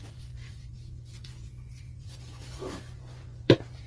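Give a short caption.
Handling of a cricket bat and its sleeve.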